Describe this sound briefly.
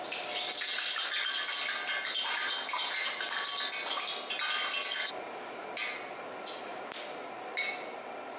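Croaker frying in hot oil in a wok.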